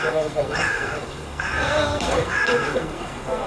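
A series of harsh, loud calls, about one a second, with a single sharp crack about two seconds in.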